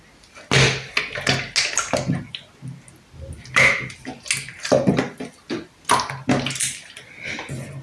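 Slime being stretched, folded and squeezed by hand, giving wet squelches and sharp sticky clicks in bursts of up to a second, with short pauses between them.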